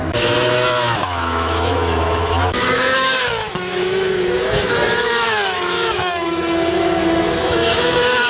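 Racing motorcycle engines at high revs passing on the circuit, the pitch climbing under acceleration and dropping sharply at gear changes and as the bikes go by, several times over.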